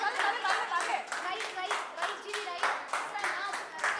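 A small group of people clapping their hands quickly and steadily, with voices over it.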